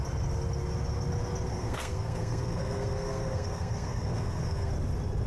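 Double-decker bus heard from the upper deck while driving: a steady low engine and road rumble with a faint steady whine over it. A single sharp click comes about one and a half seconds in.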